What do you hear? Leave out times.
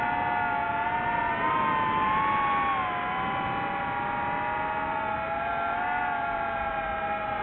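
DJI FPV drone's motors and propellers whining.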